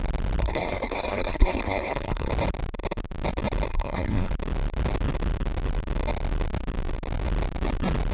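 Loud, distorted rushing and sloshing of water over a camera's waterproof housing held at the water's surface, a dense noise that swells for a second or so near the start.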